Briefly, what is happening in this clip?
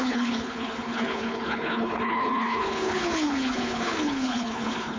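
IndyCar race cars' 2.2-litre twin-turbocharged V6 engines at racing speed passing one after another through the turn. Each engine note drops in pitch as the car goes by.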